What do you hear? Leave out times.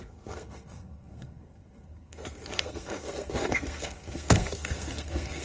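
A large diamond-painting canvas being rolled up by hand, its sheet rustling and crinkling as it slides over the table.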